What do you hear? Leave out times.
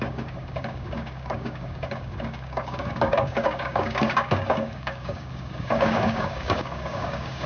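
Heavy diesel earthmoving machinery running steadily.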